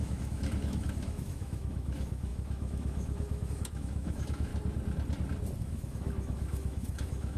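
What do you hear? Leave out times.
Engine of the vehicle towing a loaded wooden trailer, running steadily under load as it pulls through a shallow river ford and up onto a muddy track. A single sharp knock sounds late on.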